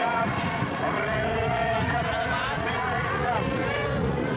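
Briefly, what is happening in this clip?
Several junior autocross buggies racing on a dirt track, their engines revving up and down together in a continuous loud chorus, pitches rising and falling as drivers accelerate and lift.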